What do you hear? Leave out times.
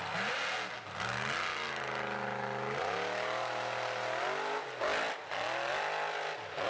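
Mega truck's engine revving hard under load as it runs through a mud bog pit.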